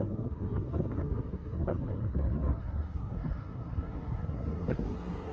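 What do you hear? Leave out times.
Wind buffeting the microphone over a low rumble of road traffic at a railroad crossing.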